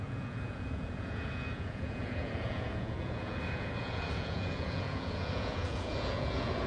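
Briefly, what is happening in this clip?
Jet airliner engine noise across an airport apron: a steady rumble with a thin high whine, gradually growing louder.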